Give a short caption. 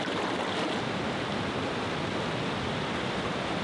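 Small woodland stream running over rocks and an ice-fringed log, a steady rush of water.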